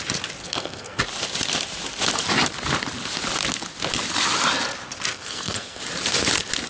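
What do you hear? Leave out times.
Dry grass and brittle stalks rustling, crackling and snapping as they are pulled up and torn away by hand, in an irregular string of sharp cracks and rustles.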